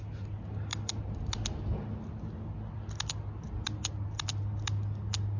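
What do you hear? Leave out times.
Rover P4 80 carburettor fuel cut-off solenoid clicking as its needle plunger is pulled in and released by a 9-volt battery held to its terminals: a string of sharp clicks at irregular intervals, several in quick pairs. The clicking shows that the solenoid itself works.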